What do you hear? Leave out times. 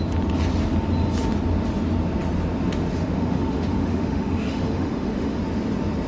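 Steady low rumble of a vehicle in motion.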